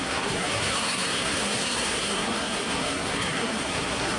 Villa Arson, Nice, France - Villa Arson Atelier du Bois/Wood Workshop
Different sounds in the wood workshop. You hear the ventilation, someone chiselling at a block of wood, a bandsaw, a nail gun, and voices.
Recorded on ZOOM H1